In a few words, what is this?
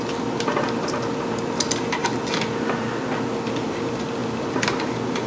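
hand tools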